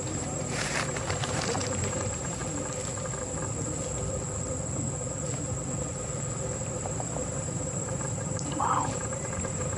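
Steady high-pitched insect drone. A few soft rustles early on, a sharp click about eight seconds in, and a short faint call just after it.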